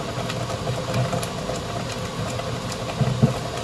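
Steady mechanical hum with a few soft pops from thick tomato sauce simmering in a pot, and a brief low knock a little after three seconds in.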